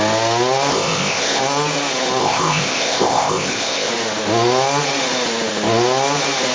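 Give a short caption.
Stihl FS 75 trimmer's small two-stroke engine running on stale gasoline.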